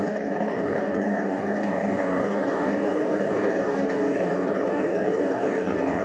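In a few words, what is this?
electric hoist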